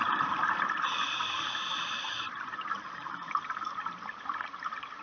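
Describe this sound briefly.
Scuba diver's breathing through a regulator, heard underwater.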